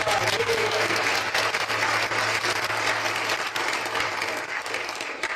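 Congregation applauding, dense clapping that starts at once and tails off near the end, with a low steady tone underneath that stops about three and a half seconds in.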